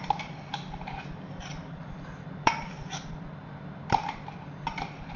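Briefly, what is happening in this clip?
A mixer-grinder jar and spoon clinking and knocking against a steel bowl as ground chickpea paste is scraped out: irregular sharp taps, a few louder knocks, over a steady low hum.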